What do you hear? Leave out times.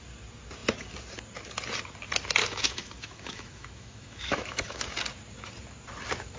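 Hands handling coffee packaging: crinkling of foil drip-coffee sachets and sharp clicks and taps as capsules and cardboard boxes are moved and set down.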